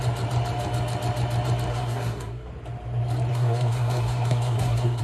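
Electric sewing machine stitching, a rapid run of needle strokes over a steady motor hum. It eases off briefly about halfway, then sews on and stops near the end.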